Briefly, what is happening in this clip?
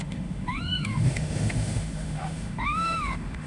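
Newborn kittens mewing.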